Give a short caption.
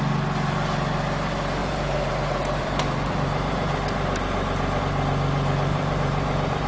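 5.9-litre Cummins diesel engine of a school bus idling steadily, heard from inside the bus cabin as a low, even hum that swells and eases slightly.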